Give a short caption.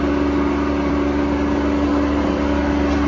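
Busch RA 0100 rotary vane vacuum pump on a Howden Mollervac 800 vacuum packing machine, running.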